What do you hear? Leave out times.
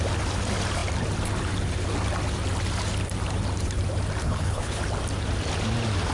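Riverside ambience: a steady wash of water and wind with a low steady hum underneath, and a few faint clicks of forks on plates.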